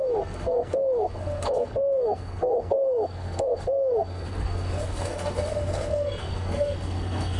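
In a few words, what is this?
dove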